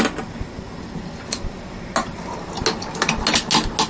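Spoon stirring fermenting hawthorn mash in glass jars: faint, scattered clicks and taps of the spoon against the glass, coming more often near the end.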